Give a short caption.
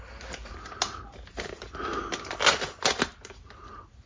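Irregular small clicks, taps and scraping rustles of hands handling and prying apart small plastic and metal RC truck parts on a workbench.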